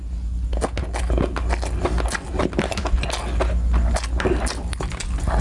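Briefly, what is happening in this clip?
Close-miked eating: wet chewing and lip smacking over soft braised tuna roe and potatoes, with irregular sharp clicks from a metal fork. A steady low hum runs underneath.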